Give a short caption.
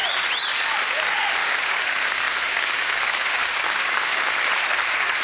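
Studio audience applauding steadily.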